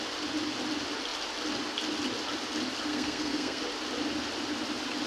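Heavy rain falling steadily on a flat rooftop.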